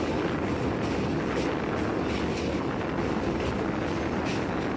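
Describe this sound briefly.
A train running over a steel bridge, heard from its open door: a steady rumble of wheels on rail, with faint irregular clicks.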